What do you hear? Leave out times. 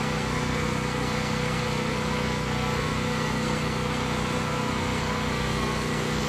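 A small engine running steadily at an even speed, with a constant hum and a regular low throb.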